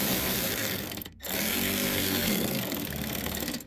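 Cordless power tool spinning a nut onto a headlight mounting screw through a long socket extension. It runs in two goes, with a brief stop a little over a second in, and the second run ends just before the end.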